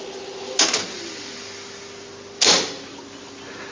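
Akai X-360 reel-to-reel tape recorder's transport clunking twice as its push-button controls are pressed, about two seconds apart, the second clunk louder. A faint steady hum runs underneath.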